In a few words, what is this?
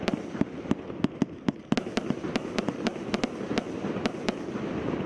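firework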